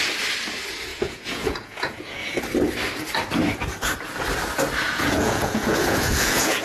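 Rustling and scraping of a caver moving through a narrow rock passage: clothing and shoes rubbing against stone, with scattered knocks and scuffs.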